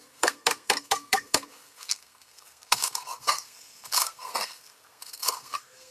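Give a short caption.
A string of sharp clinks and knocks of dishes and cookware, some ringing briefly. A few short stretches of hiss come between them.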